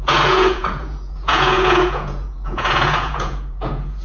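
Ratchet on the warp beam of a 48-inch rigid heddle loom clicking as the beam is wound on, in four bursts of clicking a little over a second apart, one per turn of the handle.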